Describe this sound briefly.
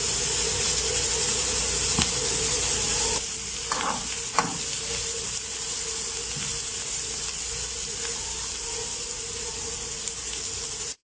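Sliced onions sizzling as they fry in oil in a pan.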